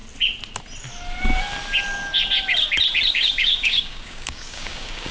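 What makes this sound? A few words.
birds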